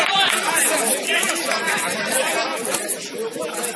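Several people talking at once, overlapping voices on and beside a football pitch, with two or three sharp knocks in the first half second.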